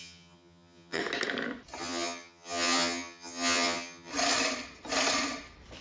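A sharp click, then five even rasping strokes about three-quarters of a second apart.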